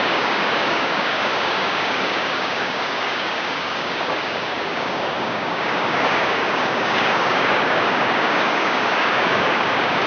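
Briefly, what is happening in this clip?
Ocean surf: small waves breaking and washing up a sandy beach.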